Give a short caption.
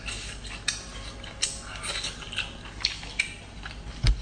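Close-up eating sounds.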